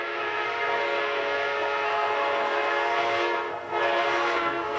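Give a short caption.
Amtrak GE P42DC locomotive's multi-chime air horn sounding for a grade crossing.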